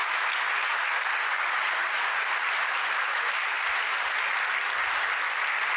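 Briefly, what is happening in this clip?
Large audience applauding steadily, a dense, sustained clapping that neither swells nor fades. Some listeners are rising to their feet as they clap.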